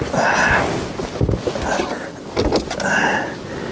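A man breathing heavily and sniffling in several audible breaths. A sharp knock comes about one and a half seconds in, and a few clicks follow about a second later.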